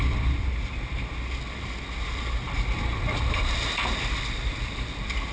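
Low, steady rumble of a sport-fishing boat's engines, with wind on the microphone. A single sharp knock about three and a half seconds in.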